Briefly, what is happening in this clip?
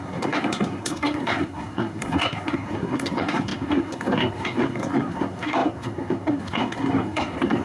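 Hotpoint front-loading washing machine drum turning during a wash: wet laundry tumbling and sloshing in soapy water, with irregular clunks and knocks.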